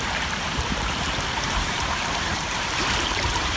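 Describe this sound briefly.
Steady rush of a shallow creek running over a rocky bed.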